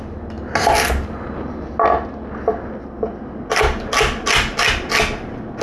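Chef's knife cutting celery sticks on a wooden cutting board while mincing them into very small pieces. A few spaced cuts come first, then a steady run of quicker chops, about three a second, from about three seconds in.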